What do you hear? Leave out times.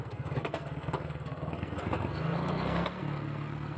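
Small motorcycle engine running steadily under way.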